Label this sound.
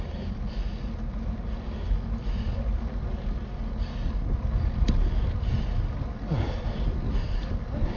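wind noise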